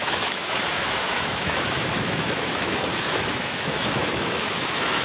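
Steady wind buffeting the microphone over the rush of choppy sea and the white water thrown up by a sailing yacht's bow.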